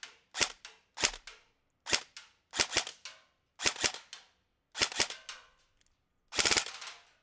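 Elite Force HK416 A5 ERG electric recoil airsoft rifle firing single shots, each a sharp click-crack, often two in quick succession. Near the end comes a short, rapid full-auto burst.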